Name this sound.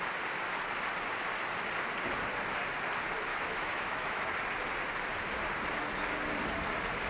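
audience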